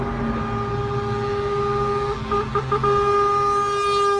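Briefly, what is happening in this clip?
Truck air horns sounding from an approaching lorry convoy.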